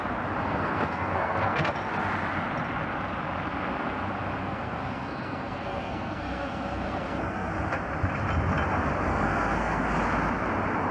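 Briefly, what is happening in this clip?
Road traffic passing steadily, cars swelling and fading one after another, with a few sharp knocks from a hammer breaking brickwork off a demolition wall.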